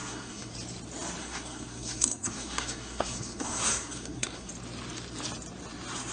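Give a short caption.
Hands kneading soft sweet-potato dough in a stainless steel bowl: faint, irregular squishing and patting.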